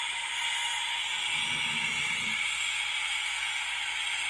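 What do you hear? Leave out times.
Small speaker of a scale A-10A model's sound module playing a recorded jet engine: a steady hiss with a thin whine.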